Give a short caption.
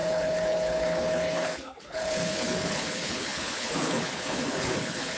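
Electric pressure washer running: the motor-driven pump whines steadily under the hiss of the high-pressure water jet.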